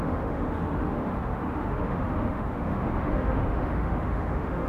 Traffic in the tunnel underneath the TKS steel works at Duisburg Bruckhausen
Duisburg, Germany, 6 July 2011